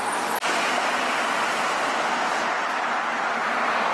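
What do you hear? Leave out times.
Steady road-traffic noise.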